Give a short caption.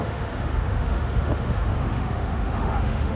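Steady low rumble of a car's engine and tyres heard from inside the cabin while driving along a highway.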